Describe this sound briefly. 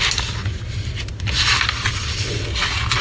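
A paper book dust jacket being folded, creased and smoothed by hand over a journal cover board, rustling and sliding in scattered bursts of paper noise.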